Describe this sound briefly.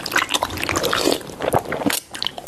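Close-miked wet chewing and slurping of wide glass noodles in a thick spicy sauce: a dense, steady run of sticky smacks and clicks from the mouth, with a brief lull late on.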